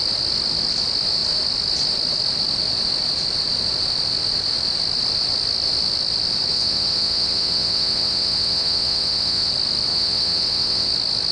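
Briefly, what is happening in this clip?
Crickets singing in a steady, unbroken high-pitched chorus, faint under trail-camera hiss.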